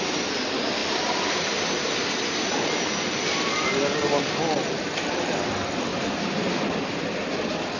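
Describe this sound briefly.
Indistinct voices and general hubbub over a steady hiss.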